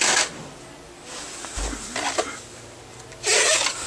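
Handling noise from a plastic VHS tape case: a few quick clicks and knocks at the start, then a short scraping rub about three and a half seconds in.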